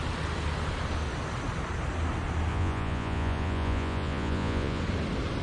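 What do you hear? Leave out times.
Water falling in sheets from the rims of a two-tier fountain into its basin: a steady splashing rush, with a low rumble underneath.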